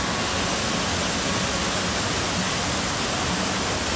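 Running water rushing steadily, an even unbroken hiss.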